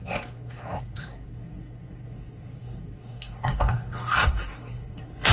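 Lenovo ThinkPad T440p laptop being reassembled by hand: scattered light plastic clicks and knocks, then a sharp, loud click near the end as the rear battery is pressed into place.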